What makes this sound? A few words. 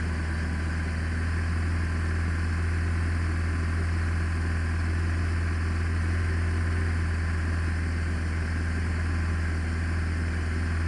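motorcycle engine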